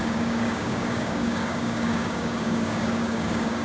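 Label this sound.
engine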